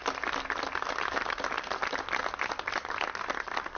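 A small audience applauding steadily.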